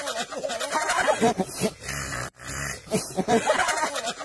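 A man imitating animal noises with his own voice: a quick string of short cries that rise and fall in pitch, breaking off briefly about two and a half seconds in.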